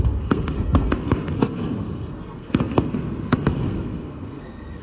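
Aerial firework shells bursting: a quick string of sharp bangs and cracks over a low rumble, in two clusters, then the rumble dies away near the end.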